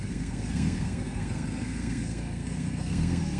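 Dinamo Super Sport motorcycle engine idling steadily, with a slight rise in revs near the end.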